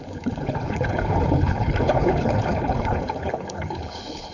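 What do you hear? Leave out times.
Scuba diver breathing through a regulator underwater: a short hiss on each inhalation.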